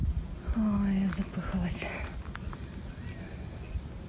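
A quiet murmured voice: a short held hum about a second in and a brief sound just after, over a low rumble on the microphone.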